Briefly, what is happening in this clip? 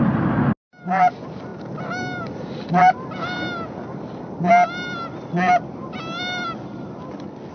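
Canada geese honking.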